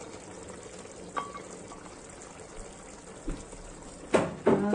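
Meat tajine with prunes and potatoes simmering in a sauté pan on the stove: a steady sizzling hiss. Near the end, a person's voice is heard briefly.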